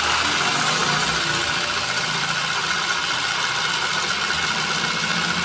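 Household electric sewing machine running steadily, its motor and needle mechanism stitching at an even speed. It starts suddenly.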